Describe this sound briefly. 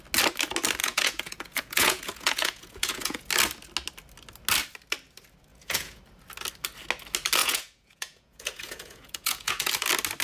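Support material being snapped and peeled off a 3D-printed plastic part.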